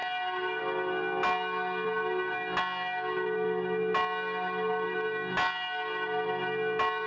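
A single swinging church bell tolling, its clapper striking six times about a second and a half apart. Each stroke rings on into the next.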